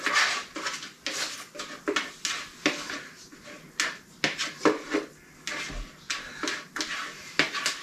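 A kitchen utensil scraping and knocking against a plastic container and a slow cooker's pot, heard as a run of irregular clicks and scrapes while ingredients are worked out and mixed.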